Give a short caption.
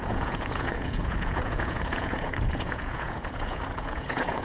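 Mountain bike descending rocky, gravelly singletrack: tyres crunching over stones and the bike rattling and knocking, with wind buffeting the helmet-camera microphone.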